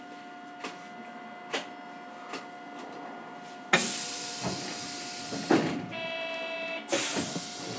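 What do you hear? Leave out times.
Hiroden 3900-series tram standing at a stop: a steady hum carrying a constant whine, with a few clicks.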